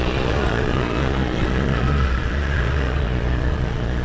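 Steady vehicle and street-traffic noise with a strong low rumble, starting abruptly after a brief cut-out at the very start.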